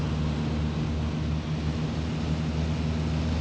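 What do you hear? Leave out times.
Piper PA-28-161's four-cylinder Lycoming O-320 engine and propeller running steadily in flight, heard inside the cockpit, with a steady hiss over the low engine hum.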